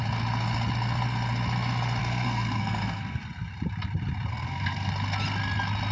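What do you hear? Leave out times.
JCB 3DX backhoe loader's diesel engine running as the machine works.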